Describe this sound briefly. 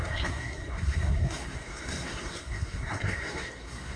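Soft footsteps on a wooden deck, scattered irregular knocks.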